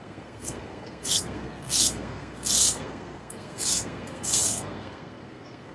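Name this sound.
straight razor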